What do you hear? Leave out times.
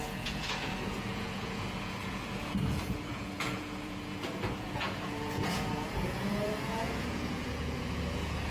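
Automated side-loader garbage truck's diesel engine running as it collects wheelie bins, with its hydraulic lifting arm working.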